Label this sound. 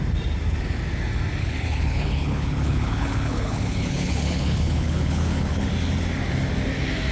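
motor vehicle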